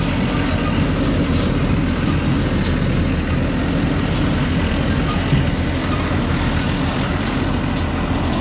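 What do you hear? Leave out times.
Truck engine running steadily as the truck drives along a rough dirt track, heard from on top of the cab, with a few short knocks as it bounces.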